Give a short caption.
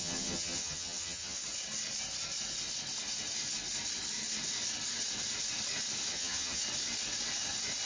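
WPG-3 stick polishing machine switched on and running: its electric motor drives the trough in a loud, steady rushing, hiss-like rattle that starts abruptly and holds an even level.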